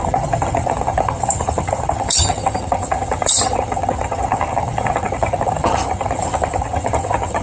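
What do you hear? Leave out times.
Pasta water boiling in an enamel camping mug over a portable spirit stove: a steady bubbling.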